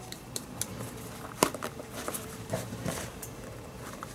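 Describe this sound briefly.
Leather lace being threaded and pulled through the palm of a Rawlings baseball glove with a metal lacing needle: intermittent scraping and rustling of leather, with a few sharp clicks.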